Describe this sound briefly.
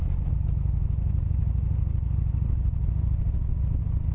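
Motorcycle running at a steady pace on the road, heard as a loud, steady low rumble.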